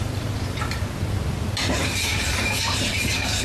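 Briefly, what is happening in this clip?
A utensil stirring a flour, butter and milk sauce in a stainless saucepan, scraping and clinking quickly against the pot to keep lumps from forming.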